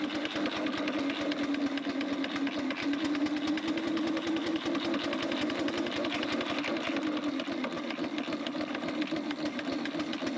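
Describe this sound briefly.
4-inch scale Foster steam traction engine driving along in big wheel, its exhaust chuffing in rapid, even beats over the clatter of its motion, working on about 60 psi of steam.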